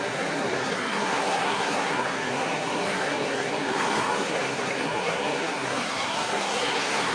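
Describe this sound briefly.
Handheld butane torch burning with a steady hiss, its sound wavering as the flame is swept back and forth over wet acrylic paint to pop bubbles.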